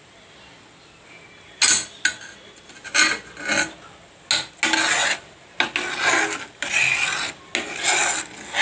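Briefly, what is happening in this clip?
A steel spoon scraping and clinking against a metal pot as milk is stirred while it curdles for paneer, in a string of sharp, irregular scrapes.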